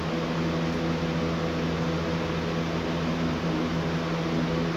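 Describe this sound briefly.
Steady machine hum with a few fixed low tones under an even hiss, unchanging throughout, like a fan or motor running in the room.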